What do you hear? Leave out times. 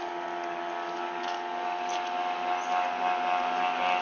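Outboard engine of a tunnel-hull racing boat running.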